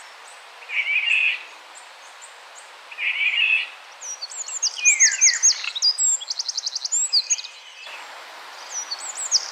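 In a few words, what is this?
wren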